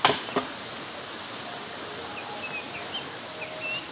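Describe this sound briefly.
Outdoor rural ambience.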